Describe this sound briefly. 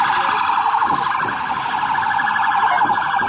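Police siren in a fast warble.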